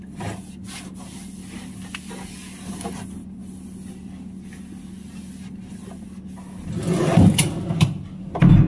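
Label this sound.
cabinet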